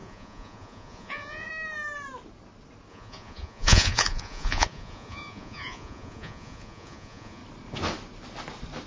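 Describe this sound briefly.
Domestic cats meowing over and over as they beg for food.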